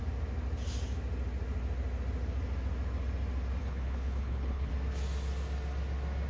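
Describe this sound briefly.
Norfolk Southern diesel-electric locomotives passing close by at slow speed, their engines giving a loud, steady low rumble. Three short hisses come over it.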